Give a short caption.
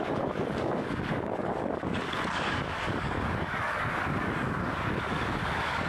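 Wind buffeting the microphone: a steady, gusty rushing noise with no clear machine sound standing out.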